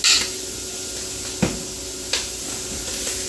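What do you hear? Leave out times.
A few sharp clicks and knocks from utensils, a garlic jar and the cooking pot being handled, four in all.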